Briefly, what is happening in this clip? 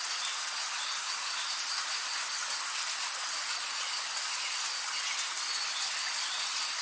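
Katydids (bush crickets) calling in a continuous, steady high-pitched insect chorus.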